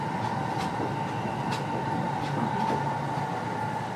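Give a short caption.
Limited express train running at speed, heard from inside the carriage: a steady rumble of wheels on track with scattered clicks over the rail joints.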